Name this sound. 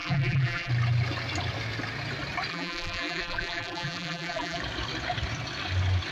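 waterfall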